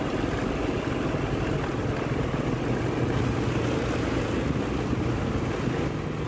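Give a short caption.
Motor vehicle engine running steadily at low road speed, with a low, even hum and a rumble of road and tyre noise.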